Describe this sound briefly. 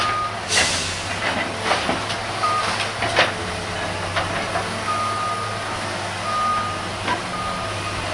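Heavy demolition excavator with a grab claw running steadily while it breaks up a house, with repeated sharp cracks and crashes of wood debris.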